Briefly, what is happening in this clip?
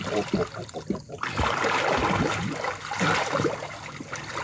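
Water splashing and sloshing in irregular bursts, with a few quieter pauses between them.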